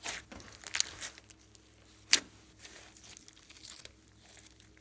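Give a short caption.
Hands squishing, stretching and folding a large glossy slime mixed with clay, glitter and beads, giving wet, sticky clicks and pops as air pockets in the slime are pressed and burst.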